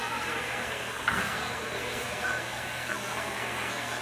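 Indoor basketball gym ambience: a steady low hum under distant voices, with a knock about a second in and a couple of short high sneaker squeaks on the hardwood court.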